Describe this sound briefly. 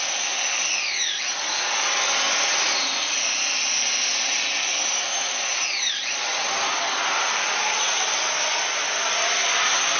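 Electric wire-wheel tool running continuously as it scours rust and corrosion off a seized piston top and cylinder bore in a cast-iron Mopar 400 block, its whine dipping and recovering several times as the wheel is pressed into the metal.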